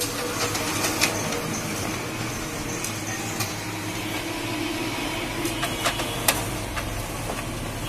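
Toshiba e-Studio 2309A photocopier running a copy job: a steady machine hum with scattered sharp clicks as sheets feed through and come out onto the output tray.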